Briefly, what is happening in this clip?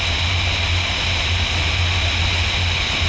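Light aircraft's piston engine and propeller running steadily in level descent, a constant loud drone with a strong low hum and a rushing airflow hiss.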